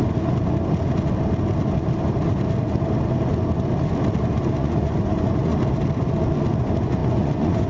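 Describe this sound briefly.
Steady cabin noise inside a Boeing 777-300ER climbing: air rushing over the fuselage and the GE90-115B turbofan engines at climb thrust, with a constant mid-pitched hum over a deep, even rumble.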